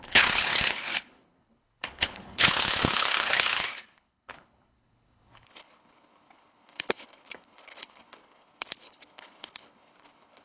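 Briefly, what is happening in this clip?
Impact wrench hammering in repeated bursts of rapid strokes as it undoes the bolts on a BMW differential carrier.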